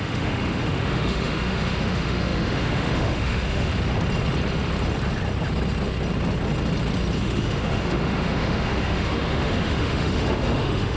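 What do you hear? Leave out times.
Kart engine running at racing speed, heard onboard with wind and road noise.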